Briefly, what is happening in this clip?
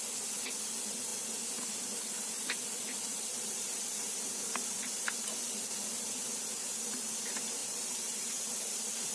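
A steady hiss, with scattered light taps of a knife on a wooden chopping board as Malabar spinach stems are cut.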